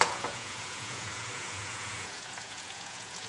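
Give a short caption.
Meat and julienned carrots sizzling in an aluminium wok as a stir-fry, with a steady frying hiss and a spatula knocking and scraping against the pan a few times.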